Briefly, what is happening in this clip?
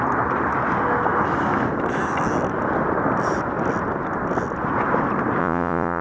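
Steady rushing wind noise on the microphone of a camera on an open boat, with short hissy bursts now and then.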